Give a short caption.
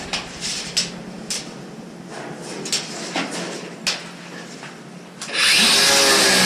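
Irregular scraping, rubbing and knocking of hand work on a drain-pipe installation.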